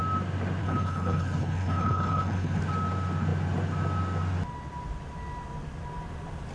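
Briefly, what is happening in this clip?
Diesel demolition excavator running.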